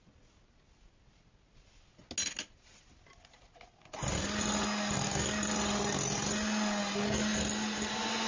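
Electric mixer starting up and running at a steady speed for about five seconds, then switched off abruptly with a click. A short clink comes a couple of seconds before it starts.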